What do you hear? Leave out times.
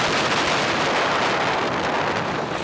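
Heavy wind buffeting the microphone while riding along a road at speed, with the rumble of the moving vehicle underneath.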